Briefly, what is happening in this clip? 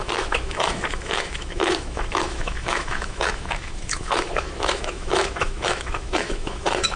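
Close-up chewing and crunching of crisp radish salad and braised kimchi with pork.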